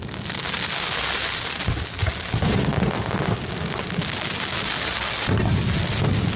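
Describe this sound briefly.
Fireworks display: a string of sharp booms.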